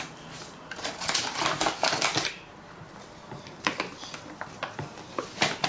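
Paper flour bag crinkling and rustling as flour is tipped out of it into a plastic mixing bowl, with scattered sharp clicks and knocks of handling.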